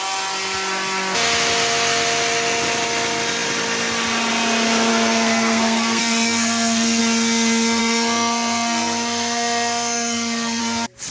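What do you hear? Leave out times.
Oscillating multi-tool cutting through plywood: a loud, steady buzzing whine.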